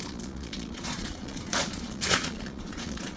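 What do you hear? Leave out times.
Packaging of a blaster box of baseball cards being torn open: crinkling wrapper with a few short, sharp rips.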